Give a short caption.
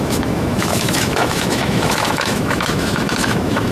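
Sheets of paper-bag and dyed paper rustling and crinkling as they are handled and laid on top of one another, with irregular soft crackles and clicks.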